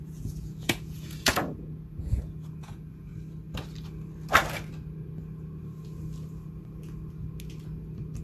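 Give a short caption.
Small irregular clicks and crinkles of a replacement iPad Air 2 battery and its plastic film being handled and pressed into the tablet's metal frame.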